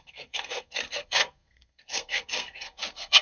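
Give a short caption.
Small file rasping in short strokes across the flared end of a copper refrigerant pipe, smoothing the flare's edge so it will seal without leaking.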